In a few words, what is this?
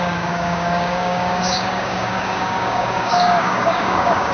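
bird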